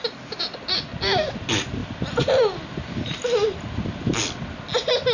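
A toddler laughing and giggling in short, high-pitched bursts, over and over.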